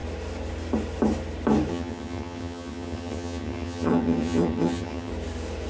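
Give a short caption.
A pad of 0000 steel wool rubbing finish restorer into a wooden chair seat with the grain: a series of short, irregular scrubbing strokes over a steady low hum.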